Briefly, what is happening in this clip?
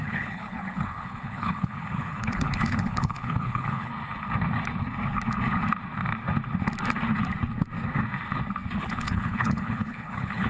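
A dog sled travelling over snow: a steady rumble and hiss of the sled runners, with wind buffeting the microphone and a few brief knocks from bumps.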